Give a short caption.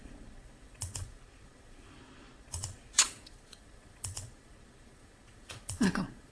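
Computer mouse clicking.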